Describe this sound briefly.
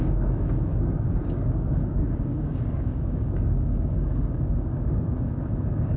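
A car driving, heard from inside the cabin: a steady low rumble of engine and tyres on the road.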